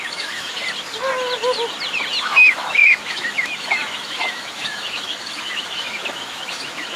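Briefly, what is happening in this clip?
A flock of ducklings and chicks peeping continuously as they feed, with a few lower, falling calls among the peeps.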